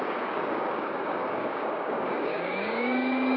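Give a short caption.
Wind rushing past an RC plane in flight.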